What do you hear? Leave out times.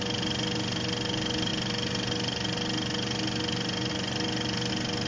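Steady hiss with a constant electrical hum and whine underneath, unchanging throughout, with no distinct sounds: noise on a home movie that carries no live sound.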